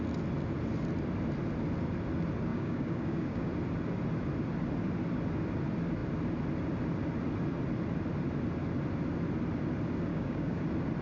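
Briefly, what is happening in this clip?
Steady low cabin roar of a Boeing 737-800 in flight, heard from inside the cabin: its CFM56-7B turbofan engines and the rush of air over the fuselage, unchanging throughout.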